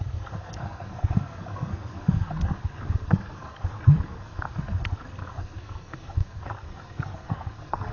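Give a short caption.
Muffled underwater sound picked up by a camera held under the water: irregular low rumbles and knocks of water moving against the camera.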